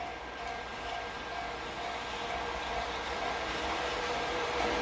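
JR Freight EF210 electric locomotive hauling a container freight train, approaching and growing steadily louder as wheel and running noise builds. A short ding repeats about twice a second in the first half, fading under the train noise.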